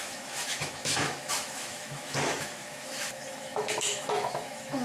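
Household knocks and clatter indoors: two sharp knocks about a second and two and a half seconds in, then a few lighter clicks.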